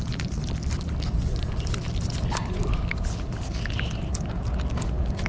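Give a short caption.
Several cats licking lickable paste from a squeeze-tube treat close to the microphone: many quick, wet clicks of tongues lapping, over a steady low rumble.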